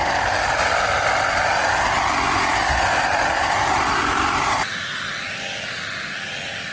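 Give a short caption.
Hedge trimmer running and cutting through ficus foliage, its motor whine wavering up and down in pitch.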